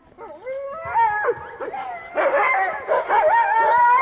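Several sled dogs howling together: overlapping rising and falling cries that start faintly about half a second in, build up, and are loudest and most crowded near the end.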